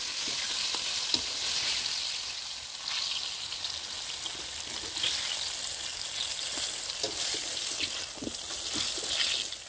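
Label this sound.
deep frying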